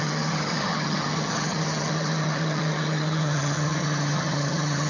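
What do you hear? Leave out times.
Heavy farm-class pulling tractor's diesel engine under full load, dragging the pulling sled.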